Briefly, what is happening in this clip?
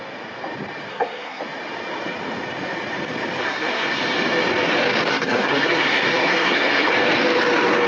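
Class 390 Pendolino electric train approaching and passing at speed, a swelling rush of wheel and motor noise with a faint steady whine.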